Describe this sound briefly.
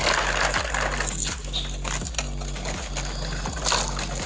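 Plastic toy trucks rolling over rough ground, their wheels and loose loads rattling and clicking in a fast, irregular clatter.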